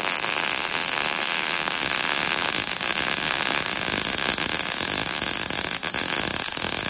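Wire-feed (MIG) welder arc crackling steadily as a bead is run around a fitting on a steel truck air tank. It is one continuous weld of about eight seconds that stops abruptly about a second before the end.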